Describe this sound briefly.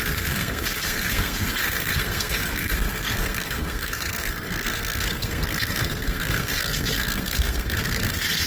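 Bicycle riding along rough pavement: a steady rush of tyre rolling noise and wind on the microphone.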